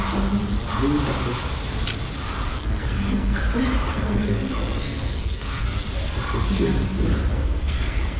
Beuth - Hochschule für Technik - Studienberatung
Germanys universities bureaucracy